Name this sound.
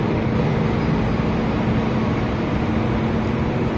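traffic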